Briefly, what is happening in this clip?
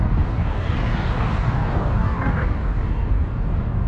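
Steady outdoor city background noise with a constant low rumble and no distinct events.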